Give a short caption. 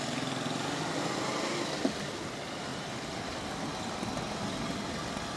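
Motorcycle running steadily at riding speed, its engine mixed with road and wind noise.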